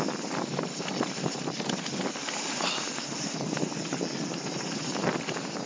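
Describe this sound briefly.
Specialized Enduro mountain bike descending a dirt trail: knobby tyres rolling over dirt and rock, with frequent rattles and knocks from the bike and wind noise on the microphone.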